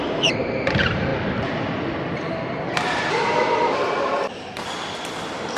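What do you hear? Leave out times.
Badminton rally in a large, echoing sports hall: sharp hits of rackets on the shuttlecock, with a few short squeaks of shoes on the court floor.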